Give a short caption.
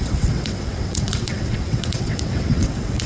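Wood campfire crackling faintly.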